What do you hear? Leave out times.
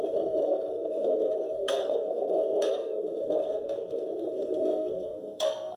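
Homemade thunder tube, a cardboard tube with a metal bottom and a stretched heater-element coil spring, shaken to make a continuous thunder-like rumble with a few sharp metallic clicks.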